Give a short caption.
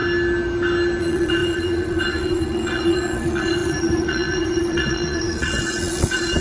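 Tri-Rail bilevel push-pull train moving slowly along a station platform.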